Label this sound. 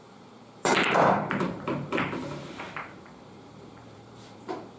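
pool balls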